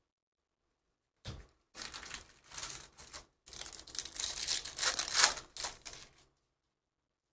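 Foil wrapper of a Topps Stadium Club baseball card pack being torn open and crinkled by hand: a run of crackly tearing and rustling that starts about one and a half seconds in, pauses briefly midway, and stops a little over a second before the end.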